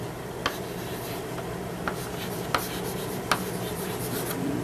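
Chalk writing on a blackboard: scratchy strokes with about five sharp taps of the chalk against the board, over a steady low hum.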